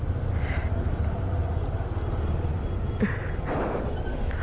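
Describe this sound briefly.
Low steady rumble of motorcycles and traffic, with a few brief higher sounds over it.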